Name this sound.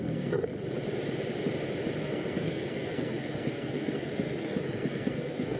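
kart engine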